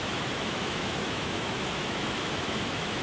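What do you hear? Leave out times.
A short, wide waterfall pouring over rock ledges into a pool, a steady, unbroken rush of water.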